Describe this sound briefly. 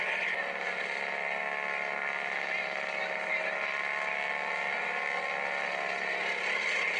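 Radial engines of Boeing Stearman biplanes droning steadily overhead, their pitch rising and falling slowly as the aircraft pass.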